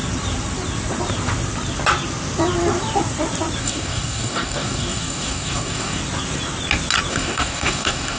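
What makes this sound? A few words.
spoon and bowl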